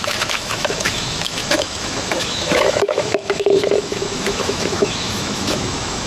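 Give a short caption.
Sharp plastic clicks and rattles from small plastic toy buckets handled by children, one bucket's handle having come off.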